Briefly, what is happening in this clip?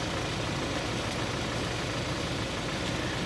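A motor vehicle's engine idling.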